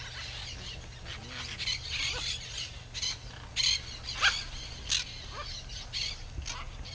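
Red-and-green macaws calling: a steady chatter of short, high calls, with a few louder sharp squawks in the middle.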